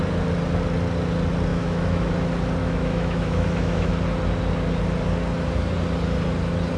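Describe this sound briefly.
A steady mechanical hum, with two low tones held at an even pitch over a low rumble.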